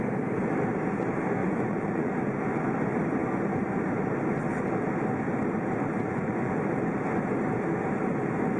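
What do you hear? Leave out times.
Steady cabin noise of a Boeing 767-400ER on final approach and landing: its General Electric CF6 turbofan engines and the rushing airflow, heard from inside the cabin, holding an even level throughout.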